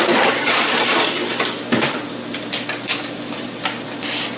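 Hand rummaging among paper slips inside a cardboard box, with faint rustling and a short knock about two seconds in.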